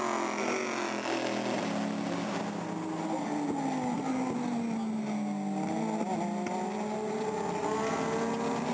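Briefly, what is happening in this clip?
Several GT race cars, among them a Corvette C6.R and a Porsche 911, passing on the circuit. Their engine notes overlap and rise and fall as they go by and change gear.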